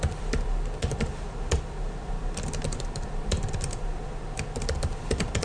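Typing on a computer keyboard: a run of irregular key clicks as a single word is typed.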